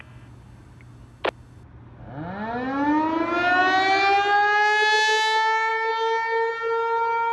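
American Signal Corporation Tempest T128 outdoor warning siren winding up from a standstill, its pitch rising over about three seconds and then holding a steady tone, sounded as the alert for a tornado warning drill. A single sharp click comes just before it starts.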